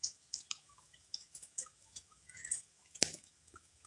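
Water dripping: faint, irregular ticks and taps of falling drops, a few each second, with one louder tap about three-quarters of the way in.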